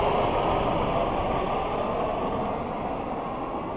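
Helicopter flying past, its steady engine and rotor noise fading as it moves away.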